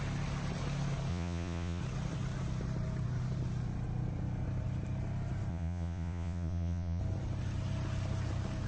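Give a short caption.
Vehicle engine running at a steady drone while driving along a wet woodland dirt trail.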